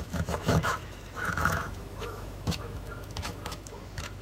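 Kitchen knife cutting raw chicken on a plastic cutting board: irregular knocks and taps of the blade against the board, densest in the first second, with a short scraping sound about one and a half seconds in and a few scattered taps after.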